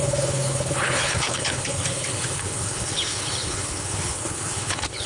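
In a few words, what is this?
engine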